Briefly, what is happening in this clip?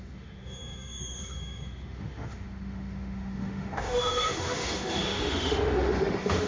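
Diesel railcar approaching and passing close by, its engine running and its wheels squealing briefly on the rails as it comes in. The sound swells to its loudest as it goes past.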